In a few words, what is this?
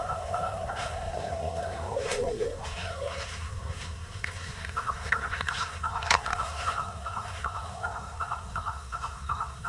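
wolf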